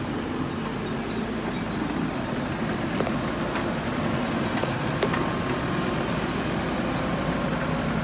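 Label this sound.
backhoe loader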